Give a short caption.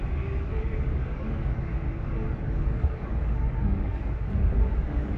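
Steady road and tyre rumble heard from inside a moving car's cabin.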